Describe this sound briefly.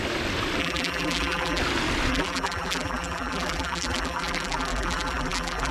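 Small forest creek running over rocks: a steady rush of water.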